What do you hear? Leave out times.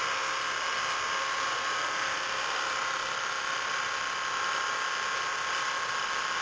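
Double-needle quilting machine: two clicks.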